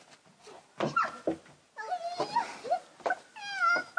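Several sharp knocks of hanging cardboard boxes being struck, the loudest about a second in. Between them come high, falling whining cries, the clearest one near the end.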